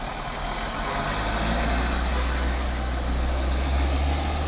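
A motor vehicle's engine idling: a steady low rumble that grows louder about a second in, over a haze of street noise.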